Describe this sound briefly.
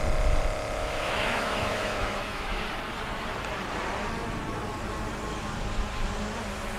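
Small electric spray pump whirring steadily.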